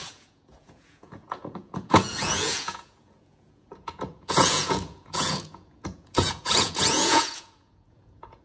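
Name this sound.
drill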